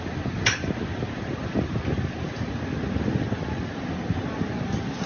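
Steady mechanical running noise of workshop machinery, with one sharp click about half a second in.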